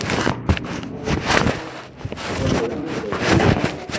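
Rustling, scraping and knocking handling noise on a concealed recorder as people move about, in irregular clicks and scrapes.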